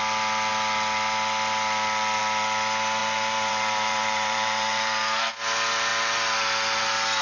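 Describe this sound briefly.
Frontier OS27 portable bandsaw mill running: its small gasoline engine drones steadily while the band blade cuts a white pine log.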